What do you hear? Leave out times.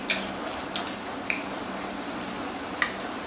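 Fork and spoon clicking against a plate a handful of times at uneven intervals while food is scooped up, with soft eating sounds in between.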